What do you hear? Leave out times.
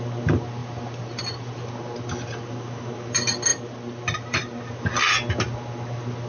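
Scattered clinks and knocks of kitchen utensils against a metal pot and dishes.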